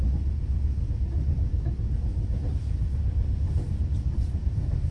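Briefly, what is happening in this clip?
Passenger train running at speed, its wheels clattering over the rails in quick clicks.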